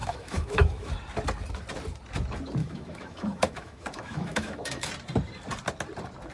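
Irregular knocks and clicks of handling gear and a freshly netted fish aboard a small boat, over a low, uneven rumble of wind and water.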